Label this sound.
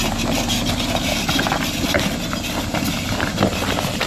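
pickup truck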